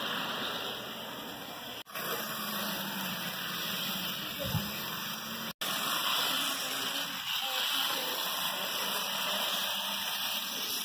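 Model diesel freight train running on a layout: a steady whirring and rolling noise from the locomotive motor and wheels on the track, with no clear rhythm. The sound cuts out briefly twice, about two and six seconds in.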